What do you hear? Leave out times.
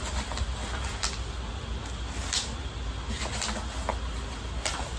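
A plastic cup scooping potting mix from a plastic bucket and tipping it into small plastic nursery pots: irregular scrapes, taps and knocks of plastic on plastic, with soil pouring.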